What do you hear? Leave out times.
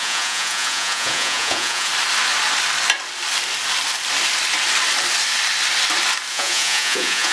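Raw chicken pieces sizzling steadily in hot oil in a non-stick pan as they are stirred and turned with a steel spatula.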